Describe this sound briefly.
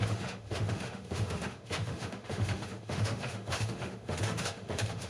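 Whirlpool front-loading washing machine running with a large stone in its drum.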